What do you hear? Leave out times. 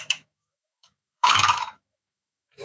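Velcro-joined plastic toy fruit halves being cut and pulled apart with a plastic toy knife: a series of short rips and clacks, two of them longer and louder, with plastic tapping on a wooden cutting board.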